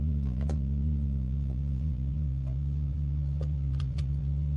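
Nissan Z roadster's V6 engine idling steadily while the car stands still, heard from the driver's seat with the roof down. A few light clicks come near the start and about four seconds in.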